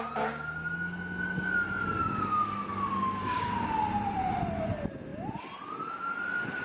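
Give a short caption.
Fire truck's Federal Q mechanical siren winding up and coasting down over and over, each wail rising quickly and falling slowly.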